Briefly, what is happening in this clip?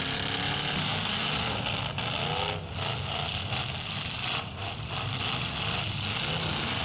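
Several V8 demolition-derby car engines running and revving hard against one another, the pitch rising and falling.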